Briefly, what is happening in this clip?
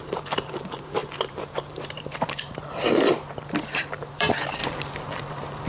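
Close-up eating sounds: noodles slurped in long, wet pulls and chewed.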